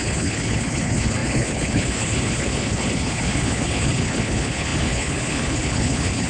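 Steady low rumble with hiss: outdoor background noise that holds level, with no crossing alarm or passing train standing out.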